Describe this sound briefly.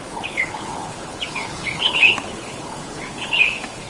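Several small birds chirping and twittering continuously in short, quick calls.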